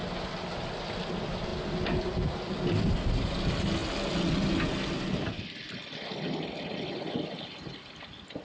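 Steady rushing, splashing water with a few sharp knocks on the boat. It drops away abruptly about five and a half seconds in, leaving quieter scattered handling sounds.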